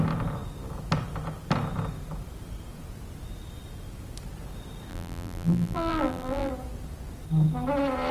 cricket outside, exercising creaking with wooden doors inside